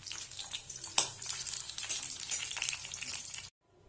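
Bitter gourd slices sizzling and crackling in hot mustard oil in a metal kadai, with a spatula working in the pan and a sharp knock about a second in. The frying cuts off abruptly near the end.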